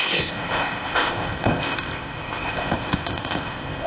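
Food containers being handled on a table: a brief clatter of steel clinks at the start, a single sharp knock about one and a half seconds in, then a quick run of light clicks as a hand works at a clear plastic snap-on lid on a plastic bowl.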